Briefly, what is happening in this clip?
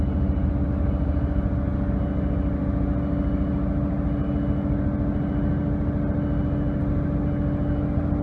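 A YZ-400 hydraulic vibratory hammer running on a steel pipe pile, a loud, steady mechanical hum from the hammer and its hydraulic drive.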